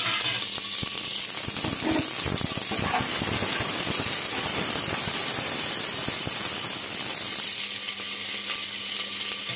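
Sliced onions sizzling in hot oil in an aluminium pressure cooker, a steady frying hiss. A metal spatula scrapes and clinks against the pot as they are stirred, busiest in the first half.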